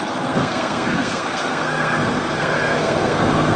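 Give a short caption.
Jet engines of a Delta Air Lines Airbus A330-300 running on its landing roll along the runway.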